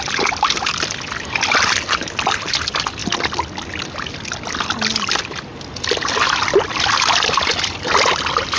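Hands digging and scooping through wet mud and muddy water, squelching and sloshing in irregular bunches with short lulls between.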